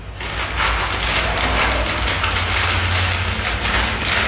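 Thin plastic pouch crinkling and rustling in the hands as it is opened and worked, starting about half a second in.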